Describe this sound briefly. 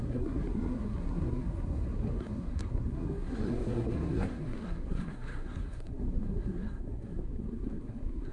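Wind buffeting the microphone of a handheld camera in paraglider flight: a steady, low rumbling rush of air.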